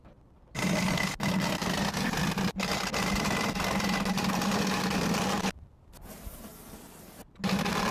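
Air impact wrench running in long bursts, undoing the wheel nuts on a truck's front axle hubs: a loud run from about half a second in, broken off abruptly several times, then a shorter burst near the end.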